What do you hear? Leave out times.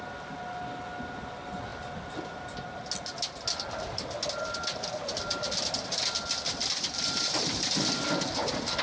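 Komptech Crambo slow-speed, high-torque shredder running with a steady whine while it takes in a chunk of black oak.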